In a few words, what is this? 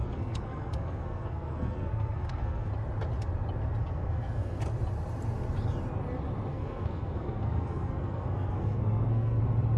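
car interior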